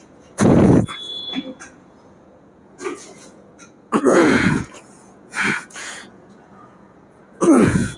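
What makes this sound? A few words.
grunting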